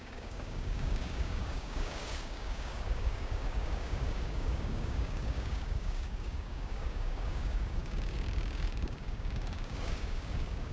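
Strong wind buffeting the microphone over rough sea rushing and breaking around a sailing yacht, with two louder washes of spray, about two seconds in and again about ten seconds in.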